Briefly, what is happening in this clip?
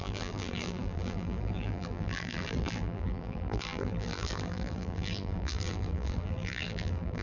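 Potting mix being handled with a plastic scoop and plastic bowls: scattered rustles, short scrapes and light knocks, over a low steady hum.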